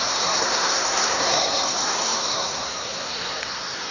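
Narrow-gauge steam locomotive moving off with a steady hiss of steam, fading as it draws away.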